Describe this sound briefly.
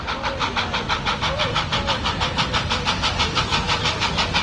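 Steam locomotive 5917 working hard on the approach.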